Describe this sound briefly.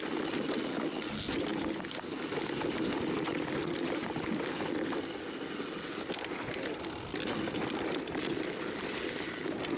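Mountain bike running fast downhill on a rough enduro trail: tyres rolling over dirt, roots and rocks, with a steady rush of noise and constant clattering knocks from the bike.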